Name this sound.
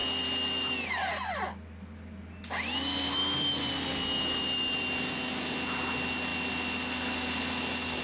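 pressure washer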